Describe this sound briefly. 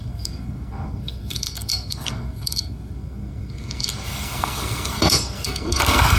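Toy packaging being opened by hand: cardboard and plastic rustling and tearing, with many sharp clicks and knocks.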